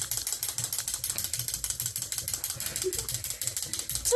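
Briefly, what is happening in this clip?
Rapid, even mechanical clicking, like a ratchet, keeps going without a break.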